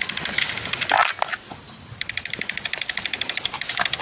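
Cicadas buzzing in rapid, even pulses over a steady high-pitched whine. A brief knock about a second in is followed by roughly a second of quiet before the buzzing resumes.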